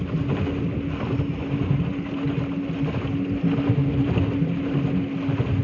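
Pedal boat underway on a lake: a steady low hum over a rough, uneven wash of noise.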